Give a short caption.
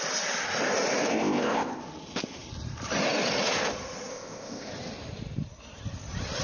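HPI Savage XL Flux RC monster truck's brushless electric motor whining in several throttle bursts, with its tyres hissing on wet asphalt.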